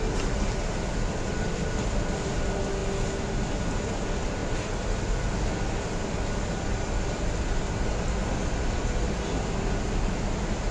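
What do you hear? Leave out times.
Steady background noise of a room.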